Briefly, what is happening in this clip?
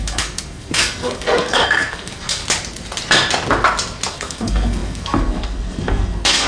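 Wood fire of kindling and split logs crackling in an open brick fireplace: a steady run of rapid, irregular pops and snaps.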